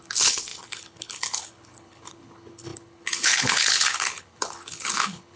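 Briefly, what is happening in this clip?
Crisp fried pani puri (golgappa) shells being bitten and chewed in big mouthfuls.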